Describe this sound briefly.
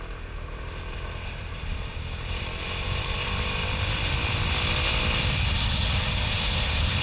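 Motorbike pulling away from a standstill and accelerating.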